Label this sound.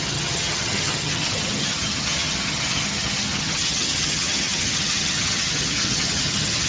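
spray gun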